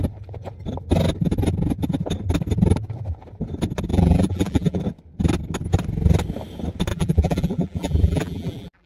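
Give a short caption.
Angle grinder cutting pipe chases into a brick wall.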